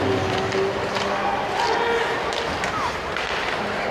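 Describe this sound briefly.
Hockey rink sound of a goal: a sharp crack of the puck off the post.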